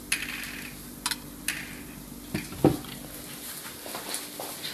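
Mostly quiet, with a few faint, scattered clicks and knocks as a white cupboard door is pushed shut; the loudest knock comes about two and a half seconds in.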